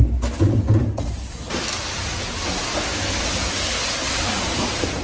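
Cardboard moving box pushed across a wooden parquet floor, a steady scraping hiss that lasts about three and a half seconds and stops suddenly. A few knocks from handling the box come before it.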